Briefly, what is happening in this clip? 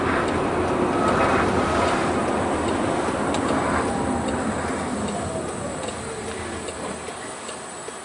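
Cabin noise of a Jaguar I-PACE electric car pulling away from a stop: tyre and road noise builds with a faint whine that rises in pitch.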